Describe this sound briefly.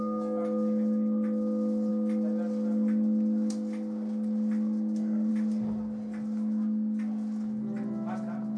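Three swinging bronze church bells, heard close up in the bell chamber.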